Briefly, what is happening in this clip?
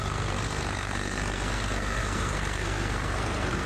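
Diesel farm tractors, Massey Ferguson and New Holland, running as a line of them drives past one after another.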